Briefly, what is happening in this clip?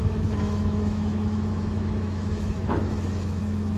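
John Deere 270C excavator's diesel engine running steadily under hydraulic load, its pitch stepping up and down as the boom works.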